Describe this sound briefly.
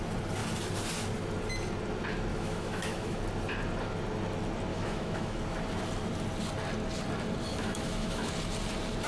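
Sugar syrup boiling in a stainless steel saucepan on an induction hob, cooking toward 121 °C, the soft-ball stage for Italian meringue. Under it runs a steady mechanical hum, with a few light clicks and knocks.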